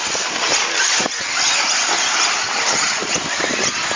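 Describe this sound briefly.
Radio-controlled short-course trucks running on a dirt track: a steady hiss and crunch of tyres on loose dirt, with short high motor whines as the trucks are throttled.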